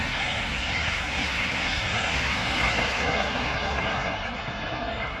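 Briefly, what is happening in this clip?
Gresley A4 steam locomotive 60009 'Union of South Africa' and its train passing at speed.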